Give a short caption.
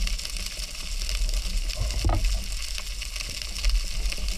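Underwater sound through a camera housing on a speargun: a low water rumble that swells and fades, scattered knocks from handling, and a steady crackling hiss.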